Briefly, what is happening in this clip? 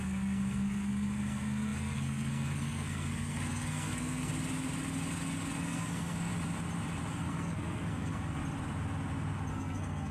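GMC 370 big-block V8 of a 1958 Chevrolet 3600 truck, heard from inside the cab while driving.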